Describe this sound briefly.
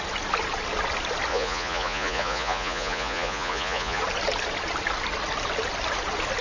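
Shallow stream water running steadily over pebbles, a constant babble with many small splashes.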